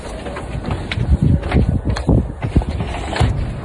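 A person breathing hard in short, irregular huffs and puffs around a mouthful of ice, in pain from a very hot sauce, mixed with soft knocks of the phone being handled.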